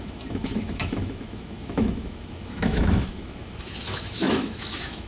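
Metal transmission parts being handled on a steel workbench: a few light clicks, a heavy metallic thud about two and a half seconds in, and another clunk with a short scrape a second or so later.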